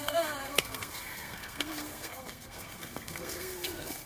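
Voices of a crowd of costumed zombie walkers on a city street, with one voice held near the start and a few sharp clicks in the first second, then scattered talk over street noise.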